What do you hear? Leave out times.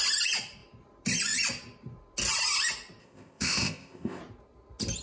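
Hand tap cutting an M8 thread in a brass part, turned with a bar tap wrench.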